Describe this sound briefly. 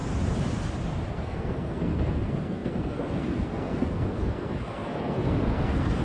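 Loud, steady rush of whitewater rapids heard from a kayak running through them, with water and wind buffeting the microphone.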